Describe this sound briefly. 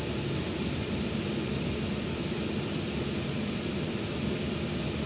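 Scania Citywide LE Euro 6 city bus under way, heard from inside the passenger cabin: a steady low drone of engine and road noise.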